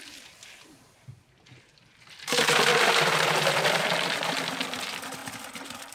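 Iced pineapple fruit tea poured from a large steel pot into a plastic drink dispenser: a loud rush of liquid with ice cubes and fruit chunks splashing in. It starts abruptly about two seconds in and tapers off near the end as the pot empties.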